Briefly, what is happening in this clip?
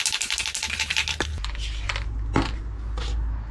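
Aerosol spray-paint can shaken fast, its mixing ball rattling.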